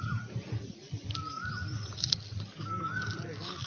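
A bird calling over and over: a short whistled note that rises and then levels off, three or four times about a second and a half apart, over faint distant voices.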